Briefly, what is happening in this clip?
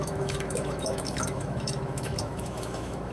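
Hands rubbing and swishing grapes in a shallow bowl of water in a stainless steel sink, making irregular small splashes and drips.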